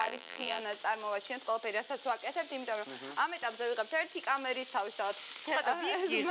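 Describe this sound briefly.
Meat patties frying in a pan, sizzling steadily, with a woman talking over the sizzle.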